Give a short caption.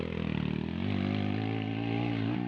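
Dirt bike engine pulling away.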